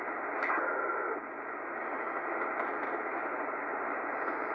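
Tecsun PL-880 shortwave receiver's speaker hissing with band noise in LSB mode while it is tuned down through the 80-metre amateur band. A sharp click comes about half a second in, followed by a brief whistle from a passing signal.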